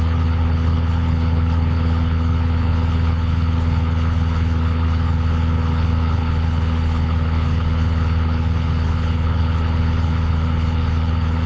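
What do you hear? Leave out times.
Cessna 172's piston engine and propeller droning steadily at a constant pitch in cruise flight.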